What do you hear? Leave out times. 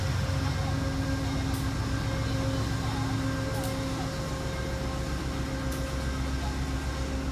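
GE P40DC diesel locomotive running steadily as its train moves slowly along the platform: a deep, even engine rumble with a steady hum above it.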